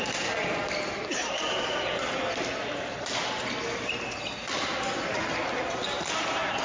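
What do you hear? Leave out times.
Badminton rackets striking a shuttlecock during doubles rallies: sharp cracks at irregular intervals, echoing in a large sports hall, over a background of players' voices.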